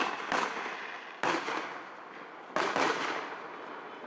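Aerial firework shells bursting overhead: five sharp booms, two close together near the start, one a second later and another quick pair about three seconds in. Each boom trails off in a long fading echo.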